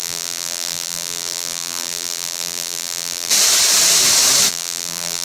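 Steady, even high-pitched hiss of outdoor ambience by the waterfall pool, with distant voices faint underneath.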